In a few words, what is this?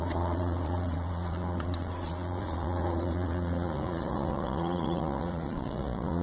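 motor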